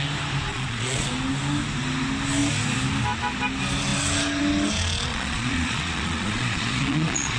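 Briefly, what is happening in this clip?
Drift cars' engines revving up and down over and over on the throttle, with tyres skidding underneath.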